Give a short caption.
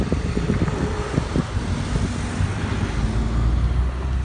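A road vehicle passes, swelling and fading over low gusty rumble.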